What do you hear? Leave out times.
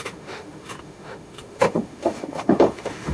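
Scissors cutting through a sheet of inkjet photo paper laminated with adhesive transfer film.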